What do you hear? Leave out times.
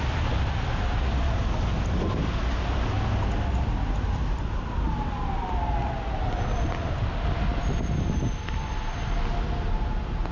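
An emergency vehicle's siren wailing in slow rising and falling sweeps, faint over a steady low rumble of street noise.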